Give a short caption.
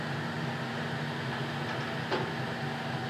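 Steady mechanical hum of a running fan or appliance.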